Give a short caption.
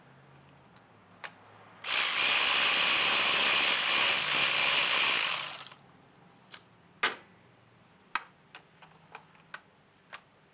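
Cordless electric ratchet spinning a spark-plug socket on an extension in several runs.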